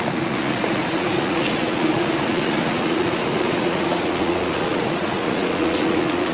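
Steady rushing air noise with a constant low hum running under it, of the kind an air-conditioning or ventilation unit makes.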